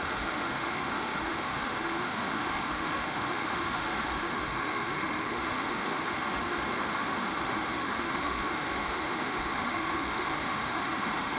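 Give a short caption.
Propane torch flame burning steadily, a constant even hiss, as it heats a copper bus-bar tip clamped to the torch to melt high-temperature lead-free solder.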